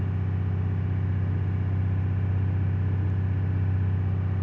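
Freshly rebuilt Ford 5.4-litre three-valve SOHC V8 running steadily at a held speed during its first-start break-in run, heard from inside the truck's cab.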